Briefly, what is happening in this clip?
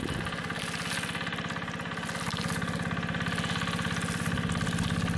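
An engine runs steadily in the background, a continuous drone.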